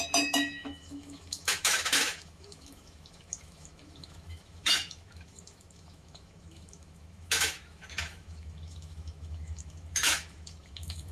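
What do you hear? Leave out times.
Spice bowls and a glass jar knocking and clinking against the rim of a hammered aluminium pot as powdered masalas are tipped in: about six sharp knocks spread apart, the first with a brief ringing. A steady low hum runs underneath.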